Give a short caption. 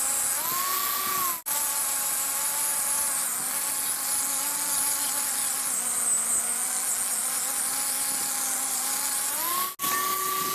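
An electric power tool with an abrasive working the rusted shoe surface of a brake drum: a steady motor whine under a gritty high hiss.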